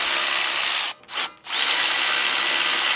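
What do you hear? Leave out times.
Milwaukee Fuel cordless electric ratchet running, spinning out the front brake caliper carrier bolts with a steady whir.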